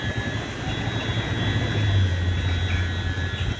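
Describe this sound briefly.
Electric locomotive E68066 moving slowly on shunting duty, growing louder as it approaches.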